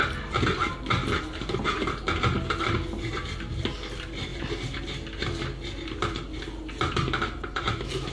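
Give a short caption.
Hands kneading and squeezing wet grated coconut in a mesh strainer over a plastic basin: irregular squelching, rustling and small knocks against the basin.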